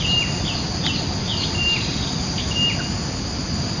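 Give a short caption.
Outdoor ambience: a steady high insect drone, with short high-pitched bird chirps coming in quick runs throughout.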